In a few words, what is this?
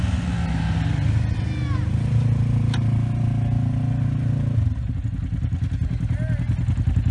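UTV engine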